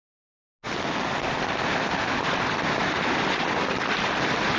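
Muddy floodwater rushing past in a steady torrent, starting just under a second in, with faint scattered ticks in the wash.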